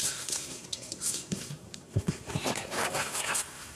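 Packing being handled in a cardboard box: plastic wrap and foam inserts rustling and crinkling in short, irregular bursts, with one sharp knock about two seconds in.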